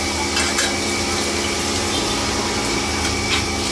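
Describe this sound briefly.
Metal ladle and wire spider strainer clinking and scraping against a large aluminium wok while pork pieces deep-fry in the oil, with a few sharp clicks over a steady mechanical hum.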